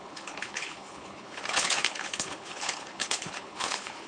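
A soap mold liner crinkling and rustling as it is peeled off a loaf of cold process soap and pulled aside. Irregular crackles, loudest about two seconds in and again near the end.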